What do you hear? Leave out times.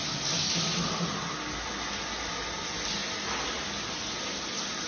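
Communal showers running: water spraying steadily from wall-mounted shower heads onto people and a tiled floor, a constant hiss in a tiled room.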